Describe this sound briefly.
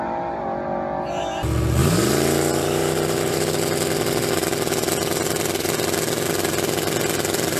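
Boosted drag-racing pickup truck launching hard off the line: the engine revs up in a rising sweep, shifts through its 4L80 automatic and fades as it runs away down the track.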